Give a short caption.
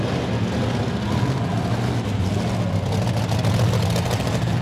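Monster truck engine running at a steady idle.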